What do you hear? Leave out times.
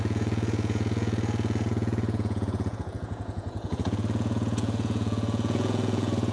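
Four-wheeler (ATV) engine running steadily at idle.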